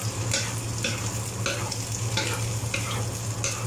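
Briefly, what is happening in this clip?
Eggs with shrimp and spring onion sizzling in a wok while a wooden spatula scrapes and taps against the pan in short, irregular strokes. A steady low hum runs underneath.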